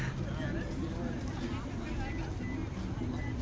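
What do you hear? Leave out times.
Indistinct voices of people talking over the steady low hum of a running vehicle engine.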